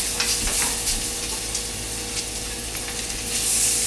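Chicken tenderloins sizzling in hot olive oil in a skillet: a steady frying hiss with a few light taps in the first second, growing a little louder near the end as more pieces go into the pan.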